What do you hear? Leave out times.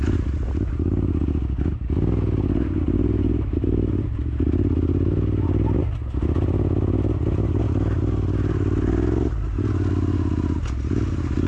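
Yamaha Ténéré 700's parallel-twin engine running at low revs as the bike is ridden off-road at walking pace, the throttle opening and closing so the engine note wavers and briefly drops many times.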